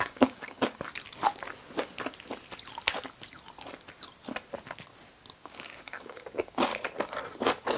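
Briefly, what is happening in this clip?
Close-miked chewing of mouthfuls of cream kimchi fried rice and kimchi.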